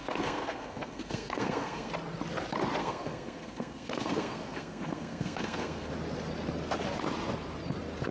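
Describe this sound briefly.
A tennis rally.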